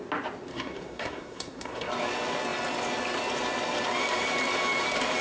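Electric KitchenAid Artisan hand mixer running steadily, its beaters whisking an egg into thick chocolate brownie batter. It starts about one and a half seconds in, after a few light clicks.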